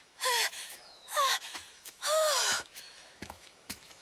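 A young woman's voice giving three short, breathy gasps of effort, each falling in pitch, as she strains to climb a steep rock slope. A few faint clicks follow near the end.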